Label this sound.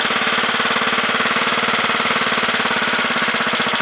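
lawn tractor engine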